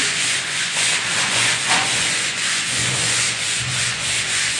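Whiteboard eraser rubbing marker writing off a whiteboard in faint, repeated wiping strokes.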